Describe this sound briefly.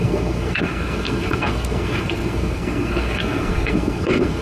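A person chewing a mouthful of pizza, with scattered wet mouth clicks and smacks.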